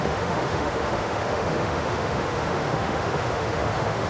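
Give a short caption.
Shallow river running over gravel and stone riffles: a steady, even babbling rush of water.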